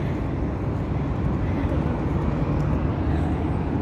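Steady road-traffic noise, an even rumble without a break.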